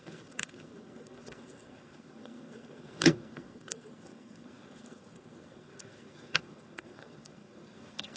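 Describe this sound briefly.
Scattered clinks, taps and light knocks of metal hardware (bolts, washers and steel brackets) being picked up, handled and set down on a wooden workbench.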